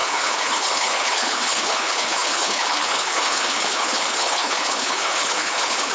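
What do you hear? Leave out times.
Steady rain falling, an even hiss with scattered light drop ticks.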